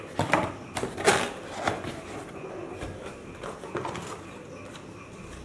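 Cardboard and paper being handled: a few short rustles and scrapes in the first half, then fainter handling, as hands rummage in a small cardboard box and draw out paper leaflets.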